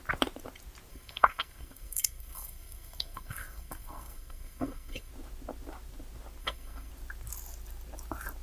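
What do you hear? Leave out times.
Close-miked chewing and biting of yakgwa cookies.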